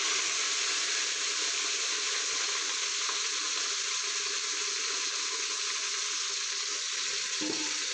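Fresh mint leaves sizzling in hot oil and ghee in an aluminium pot, a steady loud hiss. Near the end a metal slotted spoon stirs them, scraping against the pot.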